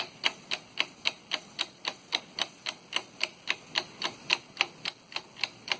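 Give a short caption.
Spring-driven 3D-printed plastic flying tourbillon ticking steadily.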